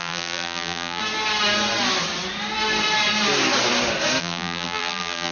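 A motor running steadily, its pitch dipping and rising again several times.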